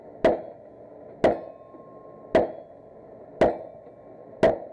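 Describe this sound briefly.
A string of fourteen gunshots from a shooter working through a stage.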